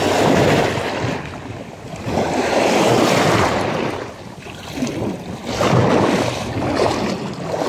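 Waves washing in on a choppy sea, the wash rising and falling in swells about every three seconds.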